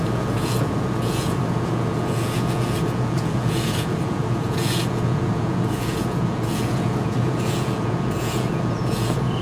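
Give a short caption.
Flat metal sand trowel scraping and shaving damp packed sand off a sand tower in short, irregular strokes.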